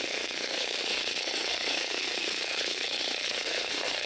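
Small electric motor and plastic Lego Technic gear train of a four-legged walking robot running steadily with a fine, rapid ticking as the robot walks. A single sharp click comes about four seconds in.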